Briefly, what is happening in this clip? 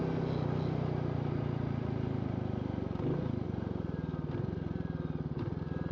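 Royal Enfield Classic 350's single-cylinder engine running under way, heard through a helmet mic over a steady haze of wind.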